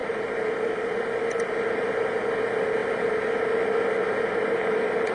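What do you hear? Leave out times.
A steady hum: one constant mid-pitched tone over an even hiss, growing slightly louder.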